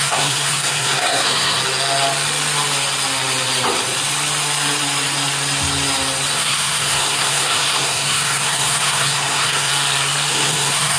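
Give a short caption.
Handheld power grinder running steadily against the rusty steel frame of a tricycle sidecar, scouring off rust with a continuous hiss over the motor's hum.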